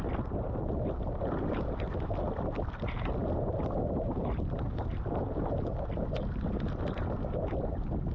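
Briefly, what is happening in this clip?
Wind buffeting the microphone over water rushing and splashing along a Fenn Elite S surfski's hull as it is paddled through chop, with scattered sharp splashes from the paddle strokes and spray.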